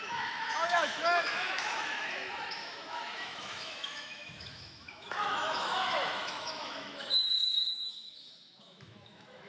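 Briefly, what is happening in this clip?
Indoor basketball game.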